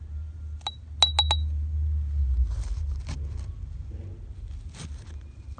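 A metal spoon clinks against a glass jar a few times in quick succession, with bright ringing ticks, while tipping dry soil crust into the jar. It then scrapes and scoops at the crusted soil in a few short strokes.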